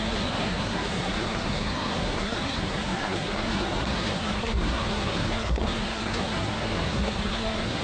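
Heavy rain falling steadily, a dense even hiss of rain, with a low steady hum underneath and one soft thump about six seconds in.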